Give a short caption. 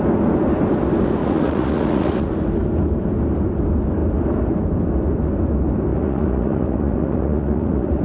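Low, steady rumble of an erupting volcano.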